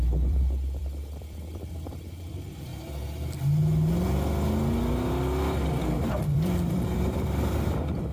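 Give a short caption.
A vehicle engine running with a loud low rumble.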